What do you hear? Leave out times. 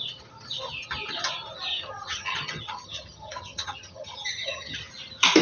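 Irregular sharp clicks and knocks from handling parts and cables inside an open desktop computer case, over faint bird chirping in the background.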